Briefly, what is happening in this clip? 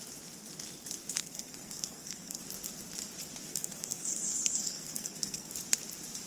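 Steady rain in a forest, with scattered drops pattering and dripping.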